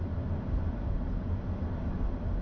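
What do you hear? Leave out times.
Car cabin noise while driving: a steady low rumble of engine and road.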